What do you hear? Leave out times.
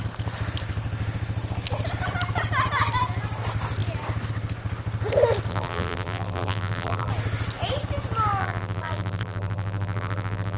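German Shepherds play-fighting, giving short high whines and yelps now and then over a steady low hum.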